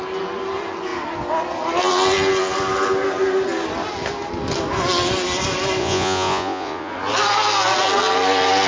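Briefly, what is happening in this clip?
Several off-road race vehicles' engines revving up and down over one another as they race.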